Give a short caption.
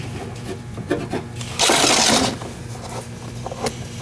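Plastic inner fender liner being worked out of a car's wheel well: scattered scrapes, knocks and rattles of the plastic and its clips, several separate bursts with pauses between.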